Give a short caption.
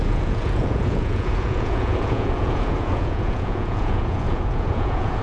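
Steady rumbling noise of a bicycle ride: wind on the microphone and the ride itself, with motor traffic passing on the street alongside and swelling now and then.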